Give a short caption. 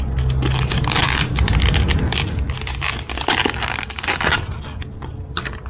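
Hands handling plastic fishing-lure packaging.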